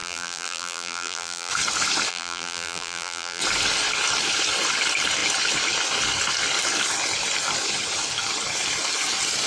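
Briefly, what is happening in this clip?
Dough pockets deep-frying in hot oil in a pot: a steady sizzle of bubbling oil.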